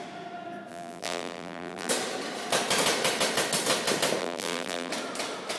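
Paintball markers firing: a single pop about two seconds in, then a rapid string of pops at about six a second for some two seconds, and another short burst near the end.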